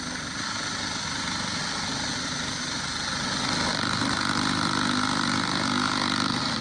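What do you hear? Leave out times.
Cordless DeWalt jigsaw cutting through a sheet of plywood.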